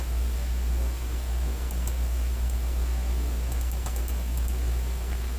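Scattered light computer mouse clicks, several close together about four seconds in, over a steady low hum.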